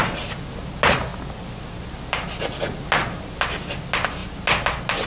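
Chalk on a blackboard writing math symbols: a string of sharp, irregular clicks and taps, sparse at first, then a quicker run of strokes in the second half.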